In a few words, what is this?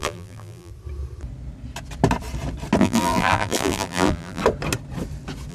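floor board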